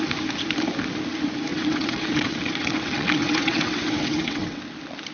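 Bicycle tyres rolling over a gravel path, a steady crunching crackle from the surface. It eases about four and a half seconds in, followed by a couple of sharp clicks.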